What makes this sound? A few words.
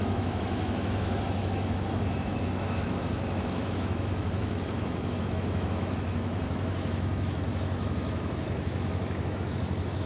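jet engine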